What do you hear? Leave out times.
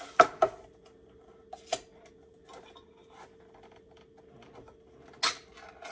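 Hand-held can opener working around the rims of metal soup cans: scattered clicks and scraping.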